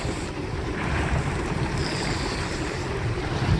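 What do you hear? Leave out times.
Wind buffeting the microphone over the steady rush of water and the low rumble of a moving fishing boat.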